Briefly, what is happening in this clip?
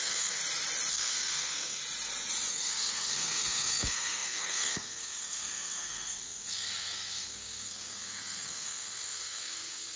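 CNC plasma torch cutting through 26 mm steel plate: a loud, steady hiss of the cutting jet.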